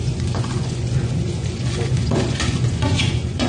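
Mashed boiled potatoes tipped from a steel bowl into a frying pan of hot oil and spices, with a faint frying sizzle. From a little past halfway there are several sharp metal knocks and scrapes as the steel bowl is tapped and scraped against the pan.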